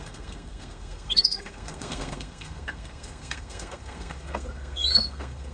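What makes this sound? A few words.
canary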